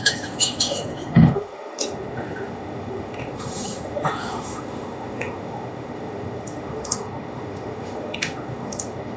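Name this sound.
clicks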